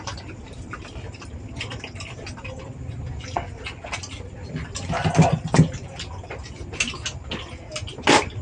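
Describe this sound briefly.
Oyster shells clicking and clacking irregularly as they are picked up, handled and set down during eating.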